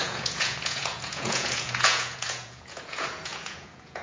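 Crinkly sweet wrapper rustling and crackling as it is worked open by hand and the sweet pulled out, loudest about two seconds in and dying away near the end.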